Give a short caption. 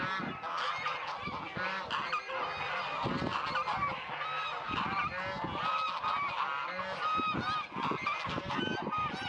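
A flock of geese honking continuously, many calls overlapping with no break.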